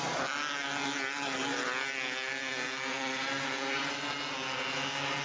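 270cc micro sprint cars running hard on a dirt oval, their engines at high revs. The pitch slides up and down as cars pass and come on and off the throttle, about a half to two and a half seconds in, then settles into a steadier drone.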